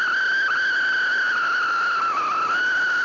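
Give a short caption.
Diwali 'siren' firecracker, a spark fountain (anar) with a built-in whistle, burning: a loud, steady high whistle over the hiss of the fountain.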